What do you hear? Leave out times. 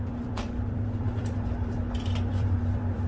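Bread dough being shaped into a ball by hand on a floured wooden board: faint soft handling sounds and a few light clicks over a steady low hum.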